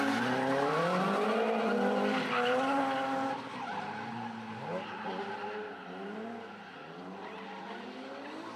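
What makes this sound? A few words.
motorcycle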